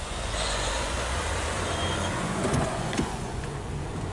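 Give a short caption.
Vehicle noise swelling and fading over a low rumble, with a few sharp clicks and knocks.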